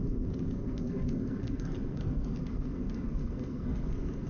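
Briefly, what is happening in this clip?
Outdoor ambience.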